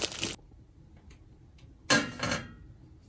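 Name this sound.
plastic bag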